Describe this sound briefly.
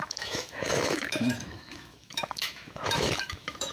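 Noodles and soup slurped in several separate slurps, with metal spoons and forks clinking and scraping against bowls between them.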